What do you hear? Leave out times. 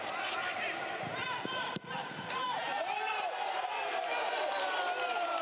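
Football match commentator talking continuously in a raised, excited voice, calling the play.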